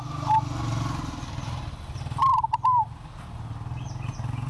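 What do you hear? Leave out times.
Zebra dove (perkutut) cooing.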